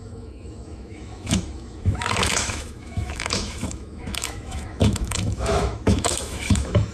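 Clear slime being stretched, folded and squeezed by hand, giving irregular sticky clicks and pops that start about a second in, the loudest crackle about two seconds in.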